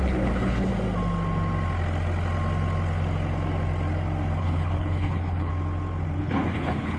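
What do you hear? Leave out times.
New Holland LB75 backhoe loader's diesel engine running as the machine works its loader bucket and moves about.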